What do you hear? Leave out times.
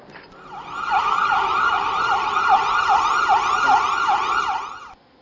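A single sharp knock.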